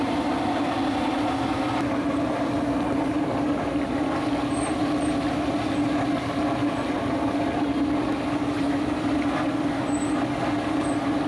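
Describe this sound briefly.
Loud, steady roar of the burner under a large wok of hot oil, with the oil sizzling and bubbling as battered fish pieces deep-fry.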